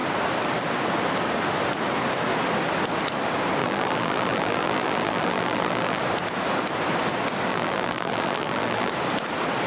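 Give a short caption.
Steady rushing of the Dōshi River, a clear mountain river, with scattered faint ticks.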